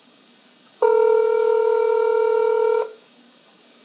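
Telephone ringback tone over a mobile phone's speakerphone: one steady ring lasting about two seconds, starting about a second in. The call is still ringing at the other end, unanswered.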